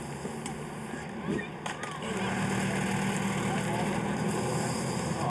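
Outdoor camcorder sound with a steady hiss and a couple of short knocks about one and a half seconds in, then a vehicle engine running steadily as a low hum from a little before halfway.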